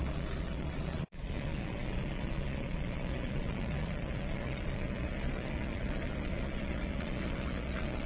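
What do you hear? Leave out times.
Sailboat's inboard engine running at a steady speed while motoring, a constant hum over wind and water noise.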